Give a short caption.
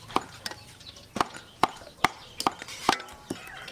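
Meat cleaver chopping pork on a thick wooden chopping block, the blade knocking into the wood.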